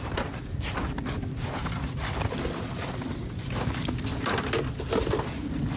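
Footsteps crunching on snowy ground, uneven and faint, with two sharper knocks about four and a half seconds in.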